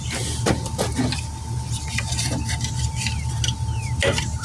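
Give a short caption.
Sharp metallic clicks and knocks of engine parts being handled under the tractor's hood, a few separate strikes. A small bird sings two bouts of quick falling chirps in the background.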